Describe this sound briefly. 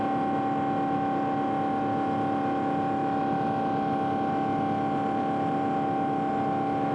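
Boeing 777-200ER turbofan engine running in flight, heard from a cabin window seat over the wing. It is a steady rushing noise with one strong steady tone and many fainter steady tones above it, unchanging throughout.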